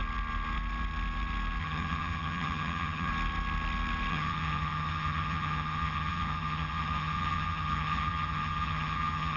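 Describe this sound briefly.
Electric motor and propeller of a radio-controlled Cessna 185 floatplane model, close up from on board while taxiing on water.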